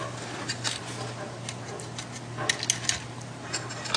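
Stiff paintbrush scrubbing and dabbing weathering powder onto the plastic end of an HO-scale Athearn SD40-2 model locomotive: short scratchy ticks in irregular clusters, about four bursts over a few seconds.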